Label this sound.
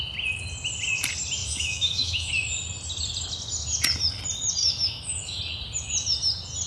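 birds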